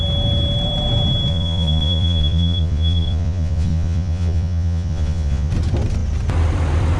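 Light aircraft's engine and propeller running at low power, heard from inside the cockpit during touchdown and rollout on a grass strip, with a steady high warning tone of the kind a stall or angle-of-attack warning gives at touchdown; the tone breaks briefly and stops about three seconds in. About six seconds in, the engine noise grows fuller.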